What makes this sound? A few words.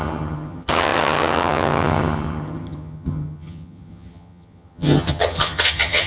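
gunshot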